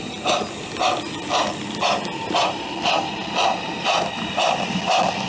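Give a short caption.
A passing model steam train.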